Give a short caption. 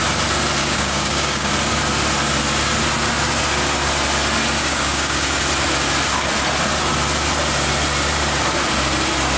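Komatsu PC160LC hydraulic excavator's diesel engine running under load.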